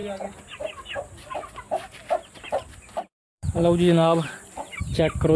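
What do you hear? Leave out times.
Aseel chicken clucking over and over, a hen held in the hands.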